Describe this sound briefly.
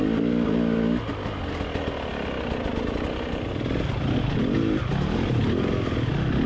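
Dirt bike engine running under load on a trail ride, the throttle worked in short bursts so the revs rise and fall.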